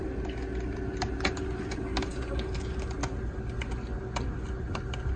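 Scattered light clicks and taps from kittens' claws and paws as they scramble and play in their cage, over a faint steady hum.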